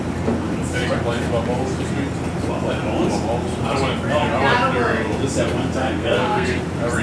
Bass Lake Cheese Factory - Lunch at the Bass Lake Cheese Factory
The sounds of eating lunch inside the Bass Lake Cheese Factory
Wisconsin, United States, March 2022